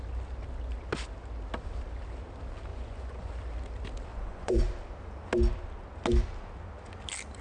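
Wood being chopped: three sharp knocks a little under a second apart, each with a short ring, over a steady low rumble of wind on the microphone.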